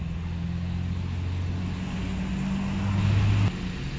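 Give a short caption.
Low engine hum of street traffic.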